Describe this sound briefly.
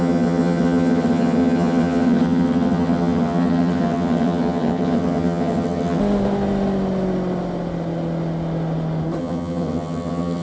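Honda CB650R's inline-four engine accelerating hard with its pitch climbing.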